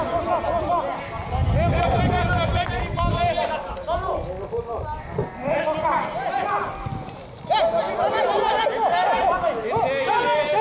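Several people's voices talking and calling out, overlapping, with a brief lull just before the last third.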